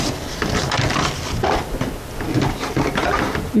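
Scattered soft clicks and rustles from handling a heart rate monitor watch and its instruction booklet, a few sharp ticks about a second apart; a woman starts speaking near the end.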